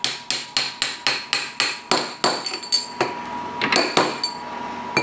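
Hammer tapping a steel driver tube to seat the inner bearing onto the milling-machine spindle shaft: a quick run of ringing metal taps, about four a second, then a few slower, harder strikes near the end.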